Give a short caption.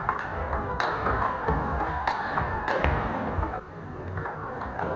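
Table tennis ball being hit back and forth in a rally: an irregular run of sharp clicks of the celluloid ball on rubber bats and on the table top.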